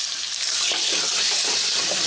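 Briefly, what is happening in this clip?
Potatoes and spice masala frying in hot oil in a steel pot, stirred with a wooden spoon.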